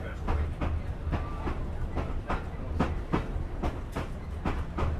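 Railcar wheels clicking over rail joints, heard from inside the car: a quick run of sharp knocks, about three a second, over a steady low rumble.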